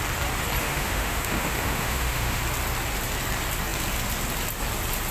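Steady rain falling on wet ground, an even hiss of drops.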